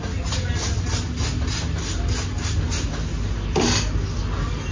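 Hands patting and tapping rhythmically on a head during a head massage, about four strokes a second, then one louder sound near the end, over a steady low background rumble.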